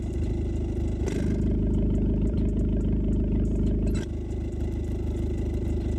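Maruti Suzuki Swift engine idling, heard at the tailpipe of its aftermarket valvetronic exhaust. A short click comes about a second in, again past the middle and once more near the end, each time the tone of the exhaust changes as the vacuum-driven flap inside the silencer swings open or shut.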